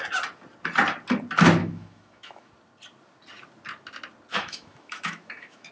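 A 12 V sealed lead-acid UPS battery knocking and scraping against the plastic battery bay of a desktop UPS as it is pushed into place. One heavy thud comes a little under two seconds in, then lighter knocks and clicks.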